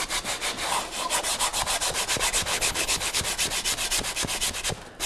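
Folded sandpaper rubbed quickly back and forth inside a wooden cam-clamp jaw, easing its sharp edges and corners. The even strokes stop about five seconds in, followed by one short sharp sound near the end.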